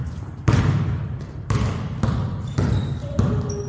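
Basketball being dribbled on a hardwood gym court, about six bounces, irregularly spaced half a second to a second apart, each echoing through the large hall.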